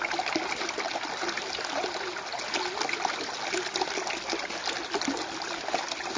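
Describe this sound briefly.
Shallow stream water trickling steadily over rocks and pebbles.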